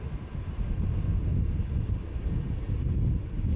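Diesel locomotives on a train, the S-class S306 and a V/Line locomotive, running with a loud, uneven low rumble.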